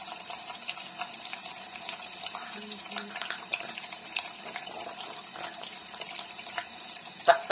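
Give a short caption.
Tap water running steadily into a sink.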